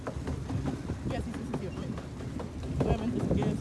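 Pedal boat's pedal cranks and paddle wheel clattering with irregular clicks and knocks as the riders pedal, over a low rumble.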